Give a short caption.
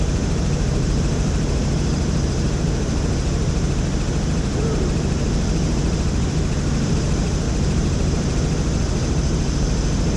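Helicopter in flight, its engine and rotor noise running steadily as a constant low drone with a thin high whine above it.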